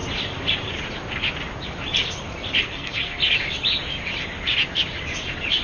Beigan Township, Taiwan - Birds singing
Birds singing, Traffic Sound
Zoom H6 XY
福建省 (Fujian), Mainland - Taiwan Border, 13 October